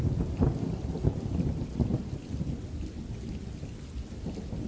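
Thunder rumbling over steady rain. The rumble comes in abruptly at the start with crackling peaks for the first couple of seconds, then rolls on more softly.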